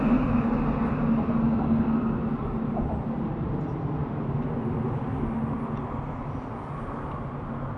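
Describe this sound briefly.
A large vehicle passing by.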